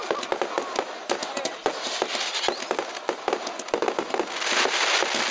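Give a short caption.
Fireworks going off in rapid succession: dense crackling and popping bangs throughout.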